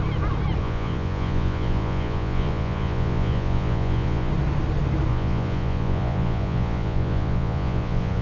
Soundscapes > Urban
BOATMotr Motor boats in the bay with seagulls, evening at the tip of Långö, Karlskrona, Sweden
Recorded 20:48 19/07/25 On the island of Långö, where you can hear seagulls flocking around small islands in the bay of the town. Several motor boats cruise around this evening, sometimes passing in front of the microphone. Once a person with their dog walks past, some bicyclists, and splashing from a moored boat. At times distant motor bikes from the town are heard. Zoom H5 recorder, track length cut otherwise unedited.
Bay, Boats, Cruising, Evening, Field-Recording, Island, Karlskrona, Motor, Passing, Rumble, Sea, Seagulls, Seaside, Sweden, Town, Traffic, Wailing, Water